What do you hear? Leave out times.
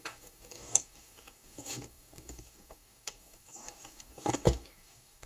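Clicks and clatter of hand tools and a plastic fence charger being handled on a wooden workbench, in short bursts.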